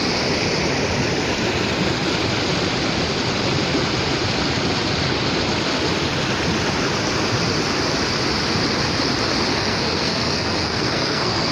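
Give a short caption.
A creek in flood after heavy rain, brown water rushing hard and steadily over a rocky gravel bed.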